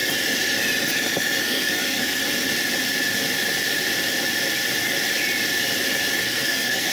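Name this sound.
steam locomotive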